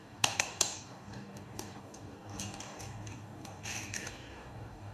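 An egg tapped three quick times against a metal fork to crack its shell, followed by faint crackles as the shell is pulled apart and the egg drops into the bowl.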